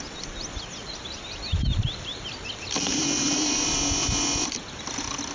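A small songbird twittering in quick, short chirps during the first half. A single low thump comes about one and a half seconds in. About two and a half seconds in, a camcorder's zoom motor whines steadily for nearly two seconds as the lens zooms out.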